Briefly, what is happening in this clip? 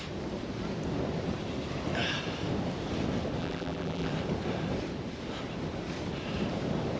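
Wind buffeting the camera's microphone.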